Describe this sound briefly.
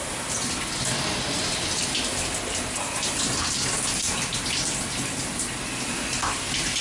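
Shower head spraying water steadily in a small bathroom.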